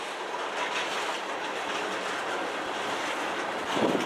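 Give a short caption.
Covered hopper cars of a freight train rolling past, steel wheels clicking and rumbling over the rail joints.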